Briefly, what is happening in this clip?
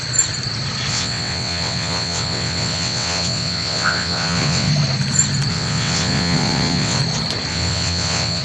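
Soft handling and creasing of origami paper being folded by hand, with a few faint clicks and low bumps against the table.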